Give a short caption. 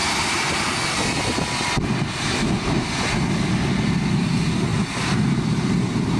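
Shockwave jet truck's three J34 jet engines running on afterburner.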